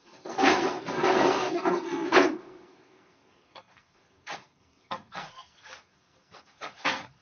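Handling noise: a loud rasping rustle lasting about two seconds, then scattered light knocks and clicks of a plastic food container being handled.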